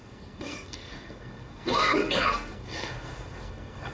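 A person coughing twice in quick succession, about two seconds in.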